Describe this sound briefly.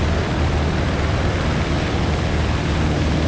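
Small propeller airplane's engine and propeller running steadily in flight: a constant low hum under an even rushing noise, unchanging throughout.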